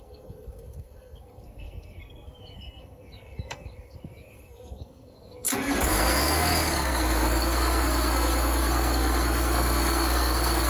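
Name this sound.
diesel engine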